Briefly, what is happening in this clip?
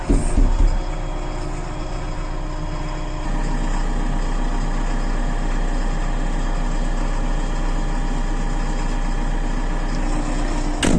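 JCB 3DX backhoe loader's diesel engine running steadily, heard from inside the cab.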